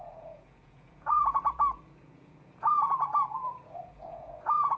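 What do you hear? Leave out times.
Zebra dove (perkutut) cooing.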